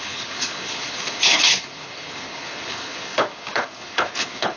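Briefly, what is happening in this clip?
Kitchen clatter: a few scattered sharp metal knocks of pots and utensils, one louder and ringing.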